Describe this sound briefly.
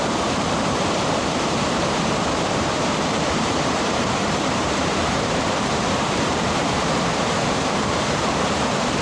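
Mountain stream rushing over boulders in white-water rapids.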